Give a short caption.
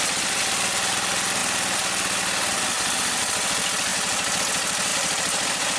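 Small stationary petrol engine running steadily at a constant speed. Its flywheel sits slightly off square on a makeshift aluminium key and is hitting the guard as it spins.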